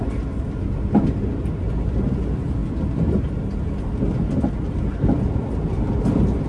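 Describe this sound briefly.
Running noise inside a JR 381 series limited express electric train car: a steady low rumble of wheels on rail, with scattered irregular clicks and knocks from the track.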